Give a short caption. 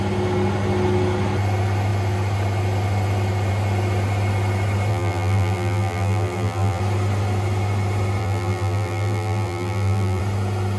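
Coin-operated car floor-mat cleaning machine running as a textile mat is fed through it to be wetted, brushed and dried.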